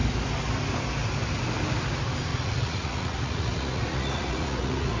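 Steady street traffic noise from cars and motor scooters passing close by, with a faint engine hum near the start and again near the end.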